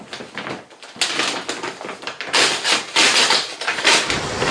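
Paper envelope being torn open and handled, crinkling and rustling in repeated bursts. Just before the end a low rumbling thud sets in.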